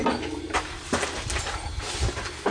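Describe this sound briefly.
Coal forge fire burning hard under forced air, a steady rushing noise.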